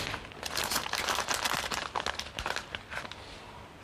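Light crinkling and crackling of something small being handled in the hands, a quick run of crackles for about two seconds that then dies away.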